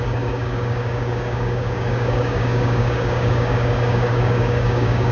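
Metal lathe running steadily with its four-jaw chuck spinning while a center drill in the tailstock drill chuck spot-drills the part: an even machine hum with a steady tone above it.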